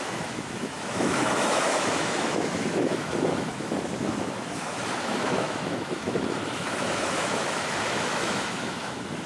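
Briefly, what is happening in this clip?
Sea surf washing onto a beach.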